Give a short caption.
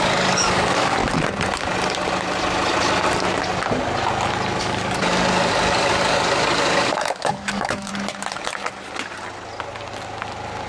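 Car engine running, with clusters of sharp cracks and crunches as a car tyre rolls over plastic toys and crushes them.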